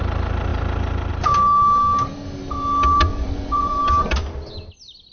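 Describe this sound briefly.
Tractor engine starting and running.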